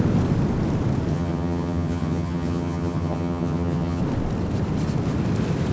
windy spring day and my microphones in the reeds...